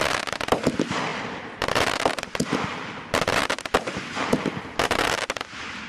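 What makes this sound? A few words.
fireworks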